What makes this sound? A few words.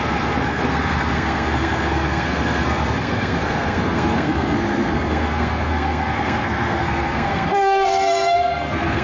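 diesel locomotive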